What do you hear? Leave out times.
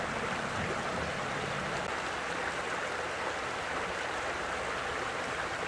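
Water spilling over a low weir into a foaming pool, a steady, even rush of running water.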